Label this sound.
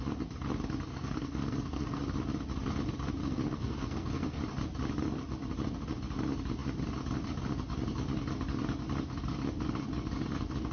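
car engine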